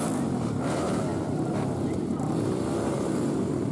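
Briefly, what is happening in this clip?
Several dirt bike engines revving together, their pitches rising and falling and overlapping as the throttles are blipped.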